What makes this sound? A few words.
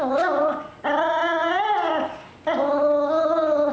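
dog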